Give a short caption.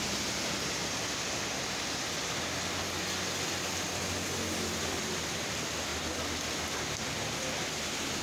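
Heavy rain pouring down on a street, a dense, steady hiss. Now and then a low engine hum rises from vehicles driving through the wet road.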